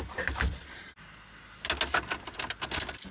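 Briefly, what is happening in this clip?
A run of light clicks and rattles in two short bunches.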